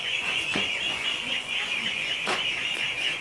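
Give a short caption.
Close-up eating sounds of a person tearing and chewing chicken by hand, with a few sharp clicks and crunches, over a steady high-pitched chirping chorus in the background.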